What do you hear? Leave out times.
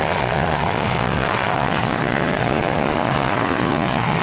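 A McDonnell Douglas 'Mad Dog' jetliner's two rear-mounted jet engines at takeoff power through the takeoff roll and rotation.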